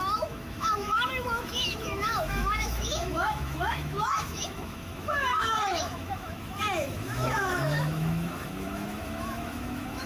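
Children shouting and squealing while playing on an inflatable water slide, with a low hum rising in pitch through the second half.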